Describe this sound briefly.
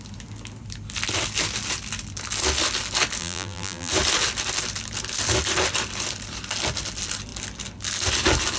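A freshly sharpened hatchet chopping through a plastic-wrapped napa cabbage onto cardboard, testing its edge.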